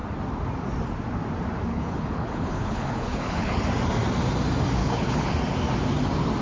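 Street traffic: cars running by in a steady wash of road noise, growing a little louder about halfway through.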